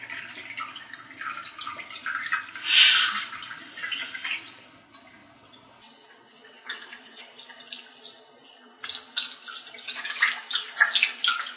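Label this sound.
dog lapping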